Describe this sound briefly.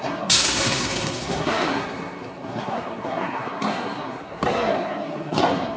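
Padel ball impacts: solid racket strikes and bounces on the court and glass walls, each hit echoing in a large hall.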